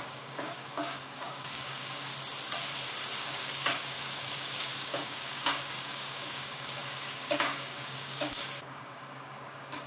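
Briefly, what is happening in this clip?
Chopped onions and garlic sizzling in hot oil in a non-stick frying pan, stirred with a metal spoon that scrapes and clicks against the pan.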